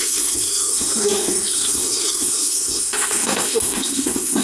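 Onions and green chillies sizzling steadily in hot oil in an aluminium pressure cooker. A few light knocks come near the end.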